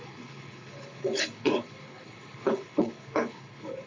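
Metal spatula scraping and knocking against a kadai while thick masala is stirred: a few short, faint scrapes and taps, spread from about a second in to the end.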